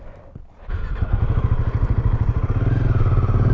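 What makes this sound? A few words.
motorcycle engine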